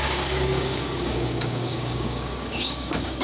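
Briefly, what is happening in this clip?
Sheep eating wet comboran mash from a wooden trough, with scattered sharp clicks and knocks from muzzles in the feed and against the wood.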